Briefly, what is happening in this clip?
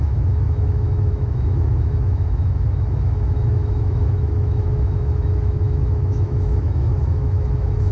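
Steady in-flight cabin noise of an Airbus A321neo heard at a window seat: a loud low rumble of the engines and airflow, with a steady mid-pitched hum over it.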